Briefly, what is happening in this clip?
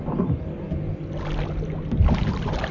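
A carp shot with a bowfishing arrow splashes and thrashes at the surface beside the kayak as it is hauled in on the line, with a few knocks of gear against the hull.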